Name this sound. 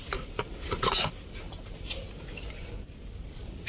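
footsteps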